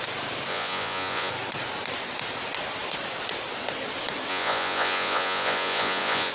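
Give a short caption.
Sharp taps of a hand-held tool driving a small wooden peg into sandy ground. A few scattered taps come first.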